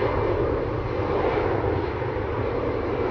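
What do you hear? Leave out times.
Airbus A380's Rolls-Royce Trent 900 turbofans running at taxi power as the aircraft rolls past.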